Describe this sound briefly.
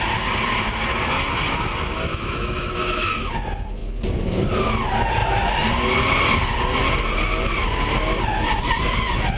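BMW E36 M3's straight-six engine revving up and down, heard from inside the cabin, with the tyres skidding and squealing as the car drifts from corner to corner.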